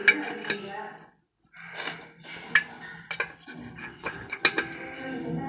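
Steel spanner clinking and tapping on the cylinder head nuts of a Kawasaki KB100 two-stroke engine as the head is fitted and tightened down: a string of sharp, light metallic clinks at irregular intervals.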